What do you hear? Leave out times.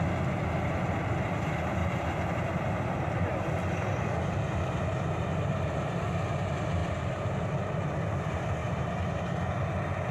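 Dasmesh 912 combine harvester running steadily under load as it cuts and threshes paddy.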